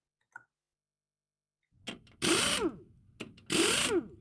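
Two short bursts of a power-tool whir about a second apart, each rising and then falling in pitch. A faint click comes just before them.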